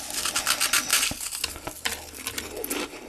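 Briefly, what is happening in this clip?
Close-up crunching and chewing of fluffy humidifier frost.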